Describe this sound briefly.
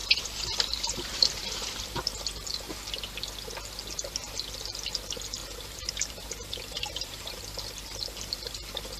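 Small stone garden fountain trickling and splashing into its basin, faint and steady, with many small irregular drips.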